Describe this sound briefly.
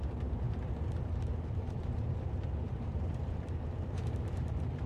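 A 1971 Cadillac's 472 V8 heard with road noise from inside the cabin while driving: a steady low hum.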